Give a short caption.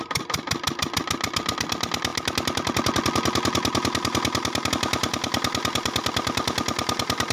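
Miniature model diesel-engine water pump running.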